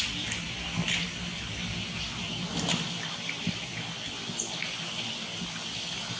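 River water rushing steadily, with a few short sharp clicks or squeaks standing out over it, the loudest right at the start and about half a second in.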